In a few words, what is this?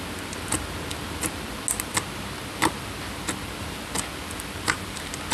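slime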